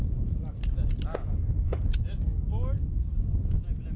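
Wind buffeting the microphone in a loud, uneven low rumble, with snatches of men talking and a few sharp clicks.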